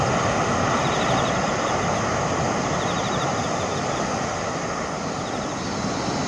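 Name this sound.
wind and surf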